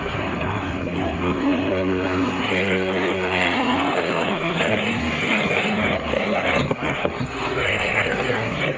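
Single-engine piston propeller aircraft flying past overhead. The engine's drone drops in pitch as it goes by. There is a short knock about seven seconds in.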